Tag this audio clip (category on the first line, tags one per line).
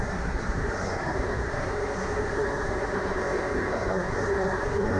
Soundscapes > Nature
modified-soundscape
field-recording
raspberry-pi
Dendrophone
data-to-sound
soundscape
sound-installation
artistic-intervention
nature
weather-data
phenological-recording
alice-holt-forest